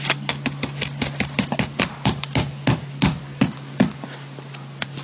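Light, irregular taps and clicks of hands handling trading cards on a surface, a dozen or more, loudest in the middle.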